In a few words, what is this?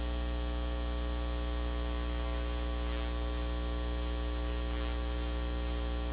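mains hum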